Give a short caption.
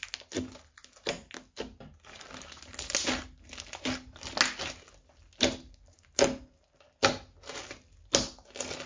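Bead-studded crunchy slime being pressed, squeezed and stretched by hand, giving dense irregular crackling and crunching.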